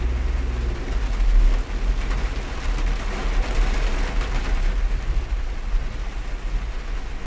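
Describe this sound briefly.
Heavy rain drumming on a moving car's roof and windows, heard from inside the cabin over a steady low rumble of the car.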